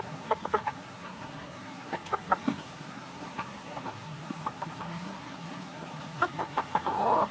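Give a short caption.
Backyard flock of Polish and dark Brahma chickens clucking, with short calls scattered throughout.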